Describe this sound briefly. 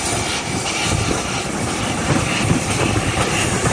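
Steam-hauled passenger train rolling past at low speed, the coach wheels running over the rails with steam hissing.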